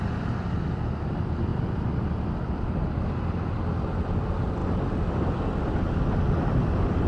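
Steady rush of wind and road noise while riding a motorbike in town traffic, heaviest in the low end and growing a little louder in the second half.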